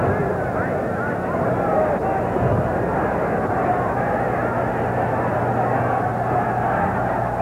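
Boxing arena crowd noise: a steady din of many voices talking and shouting at once, with a constant low electrical hum from the old film soundtrack underneath.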